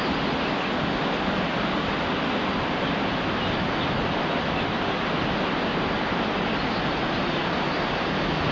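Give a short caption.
Steady rushing outdoor background noise with no distinct events.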